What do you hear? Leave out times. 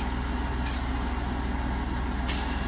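A 2007 Peterbilt 335's Cummins ISC six-cylinder diesel idling steadily.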